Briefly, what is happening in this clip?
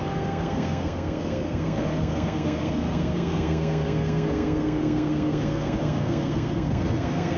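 Motorboat engine running steadily, its pitch wavering up and down.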